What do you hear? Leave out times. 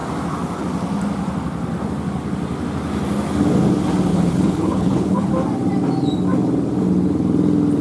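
Road traffic passing close by with engines running as the vehicles climb.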